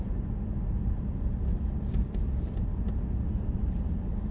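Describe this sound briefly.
Steady low rumble of a vehicle's engine and tyres, heard from inside the cabin while it drives slowly along a road.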